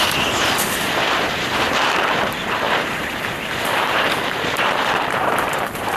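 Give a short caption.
Mountain bike descending a forest trail at speed over dirt and gravel: constant tyre rumble and rattling knocks from the bike over rough ground, with wind on the microphone.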